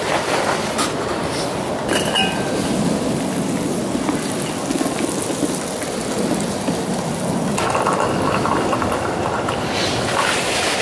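A pot of stew simmering and bubbling on a wood-burning tent stove, with a few crackles and a sharp metal clink about two seconds in. Near the end, hot liquid is poured from a small pot into a cup.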